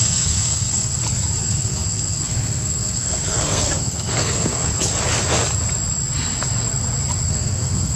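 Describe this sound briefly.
Steady, high-pitched drone of insects chirring in the forest canopy, holding two unbroken tones, over a low steady rumble.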